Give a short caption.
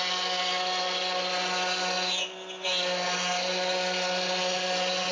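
Router running at full speed under a router table, its old, dull bit cutting a circle into a melamine-faced board that is turned around a pivot pin: a steady high whine mixed with cutting noise.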